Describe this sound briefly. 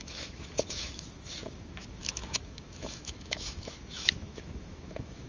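Kitchen knife cutting a raw green mango into chunks: faint, scattered crisp cuts and clicks as the blade goes through the firm flesh and pieces fall into a plastic bowl.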